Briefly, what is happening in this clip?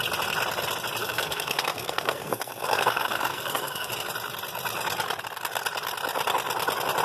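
Scroll saw cutting a thin wooden board: a steady, faint hiss of the fast up-and-down blade chewing through the wood.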